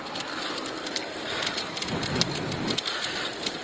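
Tyres of a Linear Limo recumbent bicycle rolling over a fine gravel trail: a steady crackling hiss of small stones under the wheels. A louder low rush comes about two seconds in.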